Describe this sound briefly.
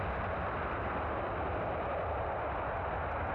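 Jet airliner engines passing low overhead.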